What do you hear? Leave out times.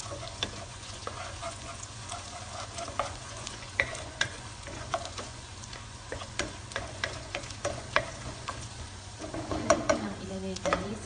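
Garlic frying in melted butter in a nonstick saucepan, sizzling with many sharp crackling pops while a wooden spoon stirs it around the pan. The garlic is being cooked until it browns.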